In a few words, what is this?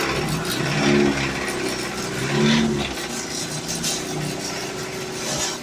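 vehicle engine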